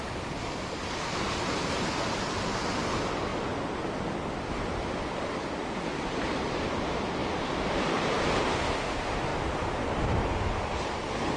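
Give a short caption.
Ocean surf breaking and washing up a sandy beach, rising and falling in loudness as each wave comes in.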